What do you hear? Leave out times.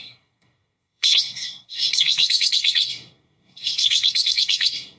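Lovebird's ngekek.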